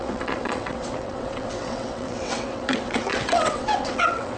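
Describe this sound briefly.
Small plastic toy figurines being handled and set down on a stone countertop: scattered light taps and clicks, several in quick clusters, over a faint steady hum.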